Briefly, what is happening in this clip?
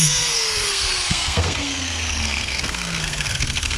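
Angle grinder spinning up.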